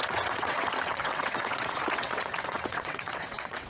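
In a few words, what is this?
applause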